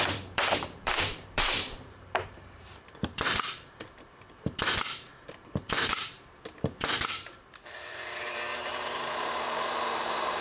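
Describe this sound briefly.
About a dozen sharp knocks in quick, irregular succession.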